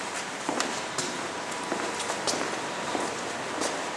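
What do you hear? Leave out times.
Footsteps of several people walking across a hard floor: faint, irregular steps over a steady background hiss.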